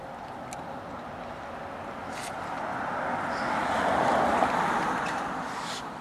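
A car passing by on the street, its tyre and engine noise swelling to a peak about four seconds in and then fading away. A few faint clicks sound over it.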